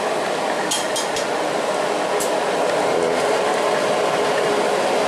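Lumpia shanghai (Filipino egg rolls) frying in a pan of hot oil, a steady sizzle. Metal tongs click against the cookware three times in quick succession about a second in, and once more a second later.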